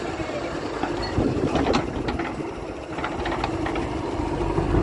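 JCB 3DX backhoe loader's diesel engine running steadily under load as the backhoe arm swings and digs, with a few short knocks.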